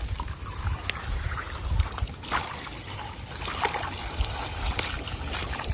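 Water trickling and spattering steadily, with a few light taps.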